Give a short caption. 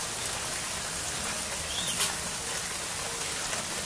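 Steady rain falling.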